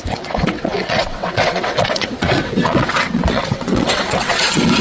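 Hollow concrete blocks knocking and clunking as they are handled and laid on a block wall: a run of irregular knocks.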